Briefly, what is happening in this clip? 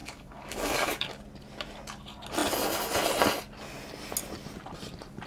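Cutlery clinking and scraping against dishes during a meal.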